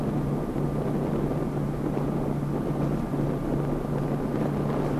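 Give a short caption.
Wind and road noise from a moving car, picked up by a camera mounted outside on the car's roof: a steady rushing over a constant low hum, swelling a little now and then.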